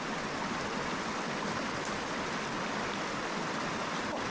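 Steady rush of a small mountain creek's running water, with a few brief pitched sounds near the end.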